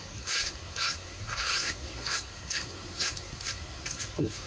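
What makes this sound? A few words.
safety razor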